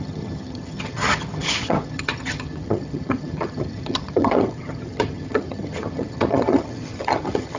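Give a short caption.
Irregular metal clicks and clunks of a cast-iron tailstock being set onto and slid along the oiled bed ways of a South Bend 9-inch lathe.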